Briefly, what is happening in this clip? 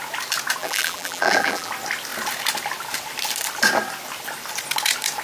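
Knife cutting into quinces and pieces dropping onto a metal tray.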